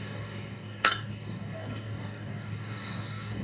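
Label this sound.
ceramic bowl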